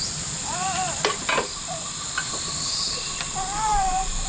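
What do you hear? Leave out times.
Insects droning steadily at a high pitch.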